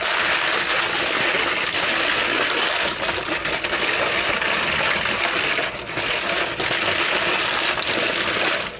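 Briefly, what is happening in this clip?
Aluminium foil crinkling and crackling as hands crumple and press it into shape over a tart pan.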